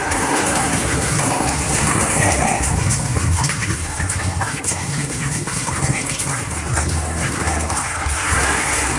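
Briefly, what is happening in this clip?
Small garden waterfall: water pouring from a spout in an artificial rock wall and splashing into a fish pond, a steady rushing splash, with a low rumble underneath.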